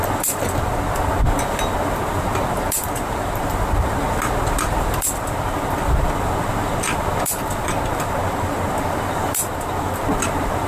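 Scissors snipping off excess paper shims wedged into an air cooler's plastic louvre pivots, heard as scattered sharp clicks over a steady background hum.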